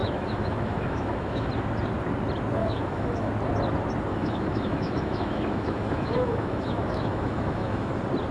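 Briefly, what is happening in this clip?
Outdoor ambience: a steady low rush with many short, high, falling bird chirps scattered throughout.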